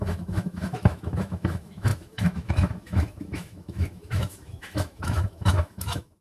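Handheld can opener cutting around the rim of a can of coconut cream: a rapid, irregular run of clicks and scraping, which cuts off suddenly near the end.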